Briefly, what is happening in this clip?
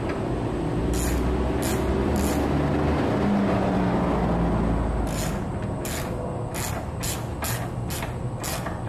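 Ratchet wrench clicking in short bursts on its back-swings while tightening the nut on a battery tie-down hold-down rod. There are a few strokes early on.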